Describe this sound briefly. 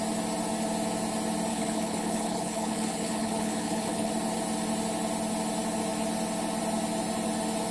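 A steady, even machine hum, like a small motor running, holding one pitch throughout.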